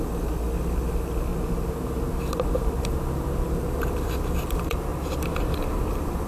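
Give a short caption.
Steady low rumble of a car's engine and tyres on the road, heard from inside the cabin. A few sharp clicks or rattles break through.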